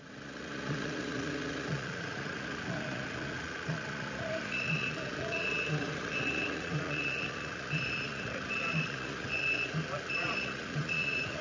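A reversing alarm beeping steadily, about once every two-thirds of a second, from about four and a half seconds in, over steady vehicle noise. A low knock repeats about once a second throughout.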